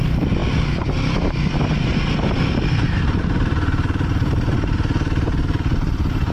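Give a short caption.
Royal Enfield Himalayan 450's single-cylinder engine running at a steady, loud level.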